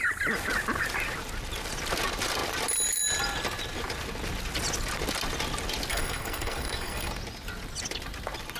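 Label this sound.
duck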